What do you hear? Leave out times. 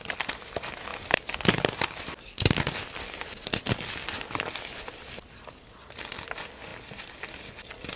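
Reformed gym chalk blocks crushed and crumbled in bare hands: a long run of irregular crunches and crumbles, some sharper and louder than others, with short lulls between handfuls.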